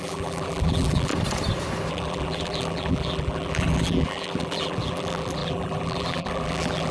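A flying insect buzzing past the microphone twice, briefly, about a second in and again about four seconds in, over a quiet outdoor background with a few faint clicks.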